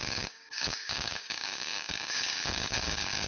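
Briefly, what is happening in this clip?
MIG welding arc crackling as short stitch welds are laid on thin sheet steel, from a Parweld XTM 201Di inverter welder running 0.8 mm wire on synergic settings. Several runs with brief pauses between them.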